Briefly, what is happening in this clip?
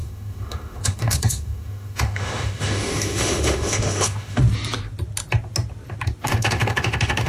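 Small metallic clicks and scraping from a thin pin-removal tool working in the keyway of a drilled Ultion euro lock cylinder, drawing out loose pins and springs.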